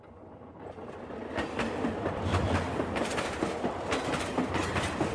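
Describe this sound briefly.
Lionel O scale model trains running on three-rail track, a steady whir of motor and wheels.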